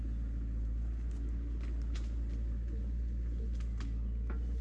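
Excavator's diesel engine running steadily as the machine drives in on its tracks, with scattered sharp clicks and knocks over the engine hum.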